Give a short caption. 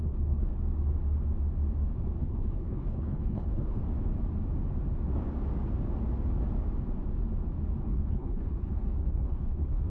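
Audi RS3 cruising steadily, heard from inside the cabin: a low, even rumble of engine and road noise with no marked revs or gear changes.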